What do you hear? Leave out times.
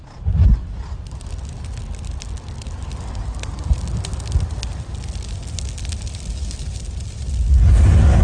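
City transit bus running, with a steady low engine rumble and faint scattered clicks.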